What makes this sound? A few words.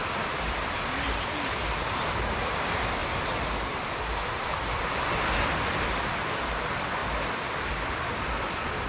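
ocean surf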